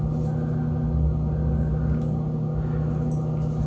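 A steady low hum runs throughout, with a few faint soft clicks from fingers pressing a silicone scar pad onto the skin of a foot.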